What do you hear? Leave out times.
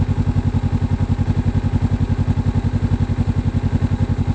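Kawasaki Ninja 300's parallel-twin engine idling steadily with an even low pulse.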